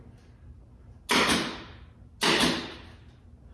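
Two sharp impacts about a second apart, each a quick double crack that dies away within half a second.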